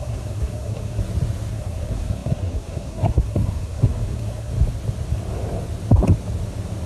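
Dull low knocks and bumps from gloved hands handling the clutch switch wiring and connector under a truck's dash, the two loudest about three and six seconds in, over a steady low hum.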